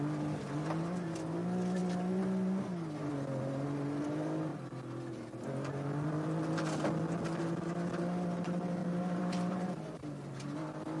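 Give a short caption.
A rally car's engine heard from inside the cabin at speed, climbing through the revs and dropping back at each gear change, several times over. A few sharp knocks cut through now and then.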